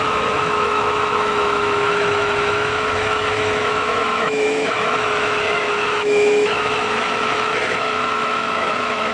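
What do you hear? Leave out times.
Electric jigsaw cutting a circle in a thick wooden speaker baffle, with a shop vacuum running alongside and giving a steady whine.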